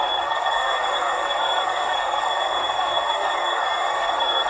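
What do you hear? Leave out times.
Hornby HM7000 TXS sound decoder playing the Class 66 diesel idle through a small sugar-cube speaker: a steady, unchanging engine hum with a hissy edge and almost no bass.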